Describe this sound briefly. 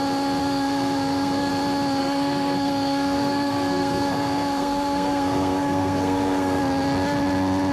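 Small pulse jet engine running flat out.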